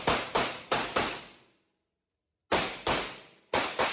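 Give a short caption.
Pistol shots fired indoors in four quick strings, about six, six, two and seven shots.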